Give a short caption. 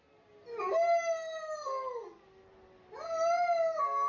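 A 15-month-old Lycan Shepherd howling.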